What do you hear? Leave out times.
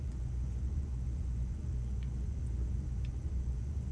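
Steady low electrical hum with faint hiss, the background tone of the recording between sentences, broken by a few faint ticks.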